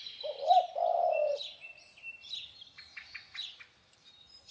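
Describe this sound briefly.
Forest birdsong.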